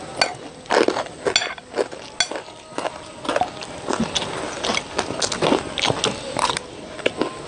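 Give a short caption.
Close-miked eating: a metal spoon scraping and clinking on a ceramic plate of fried rice, with chewing and crunching of small round tiktak crackers. Many short clicks and crunches.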